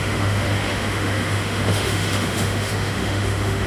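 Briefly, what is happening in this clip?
Prawn and vegetable curry simmering in a pot, bubbling softly.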